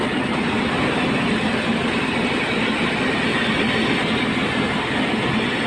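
Truck-mounted mobile rice mill running under load: its engine and belt-driven husking and milling machinery make a loud, steady mechanical clatter as palay is milled.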